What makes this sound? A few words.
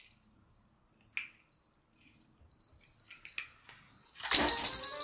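cat toy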